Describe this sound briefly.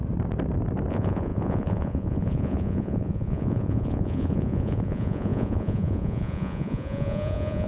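Antonov An-225 Mriya's six turbofan engines on landing approach.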